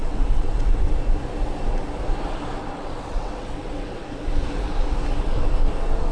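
Small twin-engine business jet's turbofans running at approach power as it comes in to land, a steady jet rush with faint whining tones. Heavy gusty rumble from wind on the microphone.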